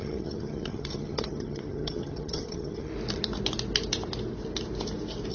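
Irregular quick clicks and light taps from Bengal kittens batting and pouncing in play, several a second, over a steady low hum.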